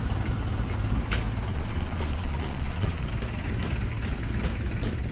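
Heavy earthmoving machine's diesel engine running steadily with a deep, even rumble, and a couple of faint sharp clicks or clanks over it.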